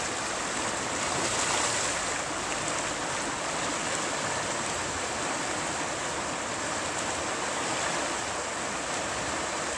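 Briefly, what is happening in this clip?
Steady rush of white water pouring over rocks in a shallow river rapid.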